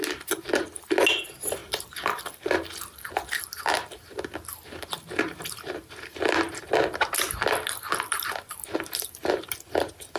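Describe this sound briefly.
Close-up biting and chewing of pieces broken off a baked terracotta clay cup.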